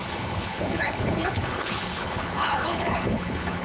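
Wind rumbling on a camcorder microphone, with short snatches of people's voices and a brief hiss about two seconds in.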